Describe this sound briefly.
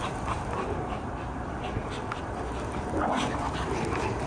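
Small dogs playing off leash.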